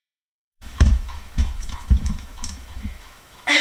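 A quick run of about five knocks and thumps, each with a click, over roughly two seconds, starting suddenly about a second in.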